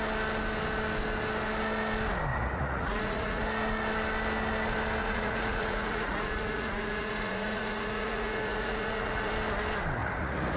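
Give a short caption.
Onboard sound of a radio-controlled model aircraft's motor and propeller.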